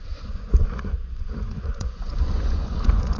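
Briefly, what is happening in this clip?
Snowboard sliding and carving down packed snow: a continuous scraping hiss that rises and falls with the turns. Wind rumbles on the microphone underneath it.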